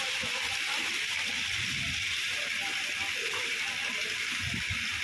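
Pressurised water jet from a hose hissing steadily and spattering against a stone shrine as flood silt is washed off.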